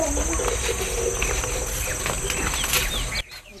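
A steady rushing noise with a faint hum under it that cuts off sharply near the end, with a few short bird chirps just before and after.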